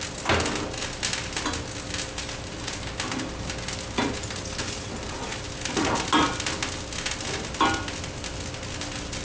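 Garlic frying in melted butter in a small frying pan, a faint steady sizzle, while a metal utensil stirs it and clinks against the pan about four times.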